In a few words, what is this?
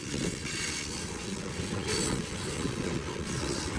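freight train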